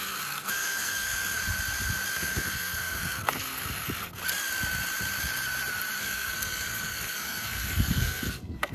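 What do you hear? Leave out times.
Remote-control model tractor's small electric motor and gearbox whining under heavy load as it tries to pull a loaded trolley, cutting in and out repeatedly, with fast clicking from the gears.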